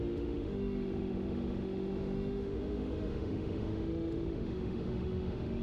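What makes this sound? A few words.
truck engine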